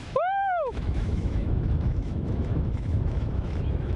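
Steady low rush of wind buffeting the camera microphone, mixed with skis running over snow, as a skier heads fast down the slope. It starts about a second in, right after a shout.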